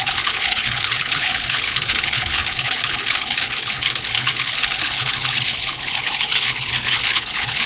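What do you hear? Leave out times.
Steady hiss of a moving vehicle, with a low engine and road hum underneath.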